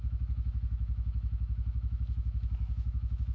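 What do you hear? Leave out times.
Tractor engine running steadily, with a few light clicks.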